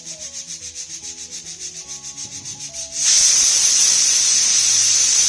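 Pressure cooker whistle: steam sputters out under the weight in a fast, even flutter, then about three seconds in it breaks into a loud, steady hiss of steam. This is the fourth whistle, counted to time the pressure cooking of the kidney beans.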